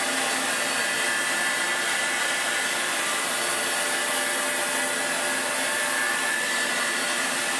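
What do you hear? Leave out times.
2001 Mazak Powermaster Universal CNC lathe running under power with its chuck spinning.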